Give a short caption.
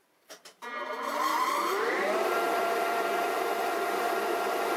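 White PVC pipe fittings and a hose being handled and pushed together, a long run of clicks and knocks.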